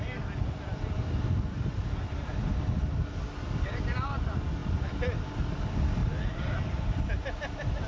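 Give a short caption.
Wind rushing over the microphone on a boat under way on choppy water, a steady, fluttering low rumble.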